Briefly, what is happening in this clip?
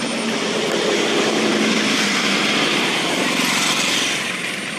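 Distant engine drone with a steady low hum.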